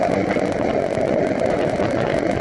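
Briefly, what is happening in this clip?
Motorcycle engines, among them a Honda CBR1000RR's, running at low speed in town traffic, heard from a helmet-mounted camera.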